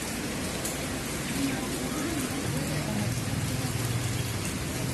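Steady rain falling on wet paving, with now and then a single drop ticking close by.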